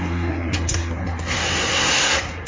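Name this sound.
cordless drill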